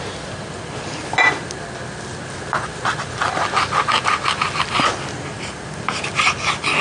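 Kitchen knife cutting a raw skin-on salmon fillet into chunks on a cutting board. There is a sharp knock about one and a half seconds in, then a run of quick short cutting and scraping strokes against the board, and a few more near the end.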